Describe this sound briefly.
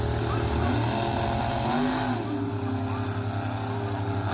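Two drag-racing cars at the starting line, their engines running with a steady low note.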